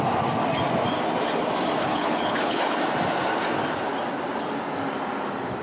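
Jet engine noise of a climbing Fuji Dream Airlines Embraer regional jet after take-off: a steady rushing roar that slowly fades over the last couple of seconds as the aircraft draws away.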